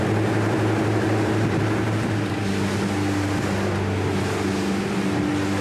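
Motorboat under way: a steady engine hum beneath a loud, even rushing noise.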